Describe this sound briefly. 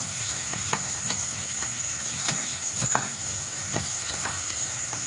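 Carrots and potatoes frying in oil in a pan: a steady sizzle with scattered pops and clicks as they are stirred with a wooden spatula.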